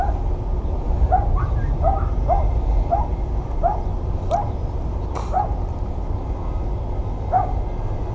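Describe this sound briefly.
Short, high animal calls repeated about twenty times at an uneven pace, over a steady low wind rumble on the microphone.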